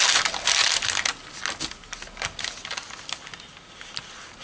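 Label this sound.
paper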